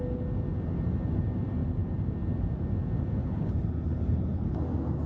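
Airliner's turbofan jet engines heard from inside the cabin during takeoff and climb-out: a loud, steady low rush of engine noise.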